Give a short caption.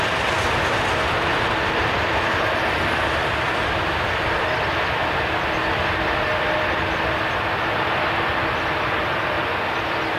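Boeing 747-8 freighter's four GEnx turbofan jet engines running as the jet turns onto the runway and moves away.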